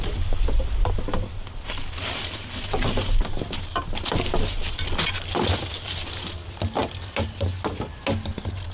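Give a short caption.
Knives chopping and trimming harvested sugar cane stalks.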